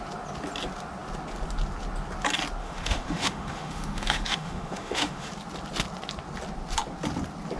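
Great spotted woodpecker pecking at suet balls in a wire feeder and at the wooden post it clings to: irregular sharp taps mixed with scraping.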